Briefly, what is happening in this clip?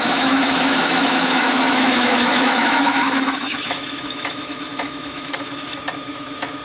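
Metal lathe running, with a twist drill in the tailstock chuck cutting into a steel sheet-metal disc held in the four-jaw chuck to open out its centre hole.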